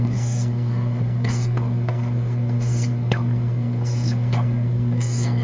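Felt-tip fabric marker stroking across a cotton t-shirt: short, soft, scratchy swishes about once a second over a steady low hum.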